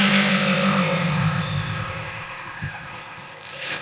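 Electric sheet sander switched off: its steady motor hum drops in pitch and winds down over about a second and a half, fading away. A short rustling scrape comes near the end.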